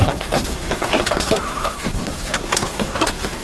Cat meows when it rains
After I arrived home my cat was already waiting for me meowing at the front door